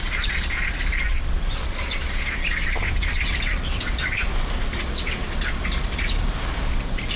大埤池產業道路, Dawu Township - Bird and Dog
Mountain Settlement, Bird call, Traffic sound, Dog barking
Binaural recordings, Sony PCM D100+ Soundman OKM II